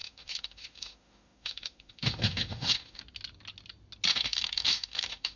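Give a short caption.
Hard plastic parts of a DX PatKaiser combining robot toy clicking and rattling in quick runs as hands take it apart and fit the pieces back together.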